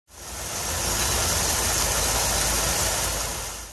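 Steady roadside noise, a low rumble with a hiss above it, fading in just after the start and out at the end.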